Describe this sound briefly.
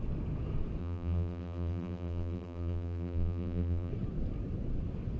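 Wind buffeting the microphone: a noisy low rumble that rises and falls in frequent pulses.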